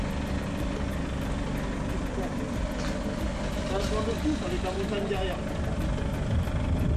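Telescopic handler's diesel engine running steadily while it holds a large metal ring up on its boom.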